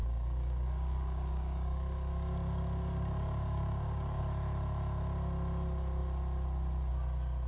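2019 BMW M2 Competition's twin-turbo straight-six idling steadily, heard at the quad exhaust tips.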